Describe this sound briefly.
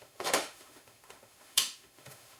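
Plastic clicks and knocks from handling an Ecovacs Deebot X1 Omni robot vacuum: its dust bin is fitted into the top and the robot's body is taken up and turned over. The clicks come irregularly.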